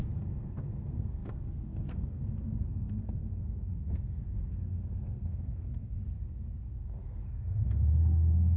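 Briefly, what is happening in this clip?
Pontiac Grand Prix engine and road noise heard from inside the cabin.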